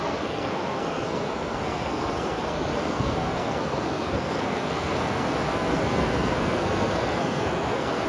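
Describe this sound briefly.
Ocean surf breaking and washing up on a beach.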